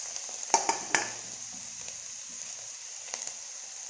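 Grated bottle gourd sizzling as it fries in hot ghee in a pan, with a steady hiss. A spoon stirring it knocks against the pan twice about a second in and once more, more lightly, near the end.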